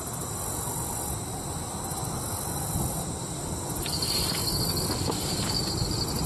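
Insects chirping in high pulsing trills that come and go every second or two, over steady wind noise on the microphone. A brief higher buzz comes in about four seconds in.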